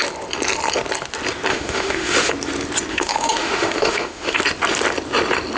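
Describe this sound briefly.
Close-miked chewing and biting of icing-glazed mini Cinnabon rolls: many small, irregular mouth clicks and smacks.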